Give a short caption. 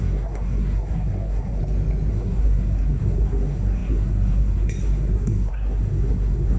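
Water running from the push tap of an Alkaril ion water filter dispenser into a drinking glass as it fills, with a few sharp clicks and clinks of the glass, over a steady low rumble.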